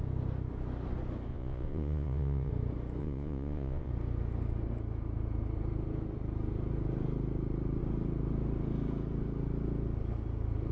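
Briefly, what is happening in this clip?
Motorcycle engine running steadily at cruising speed, a low even drone with road noise.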